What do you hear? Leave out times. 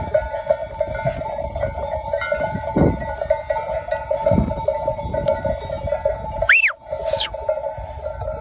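Bells on a walking flock of sheep jangling continuously, a steady clinking that never stops.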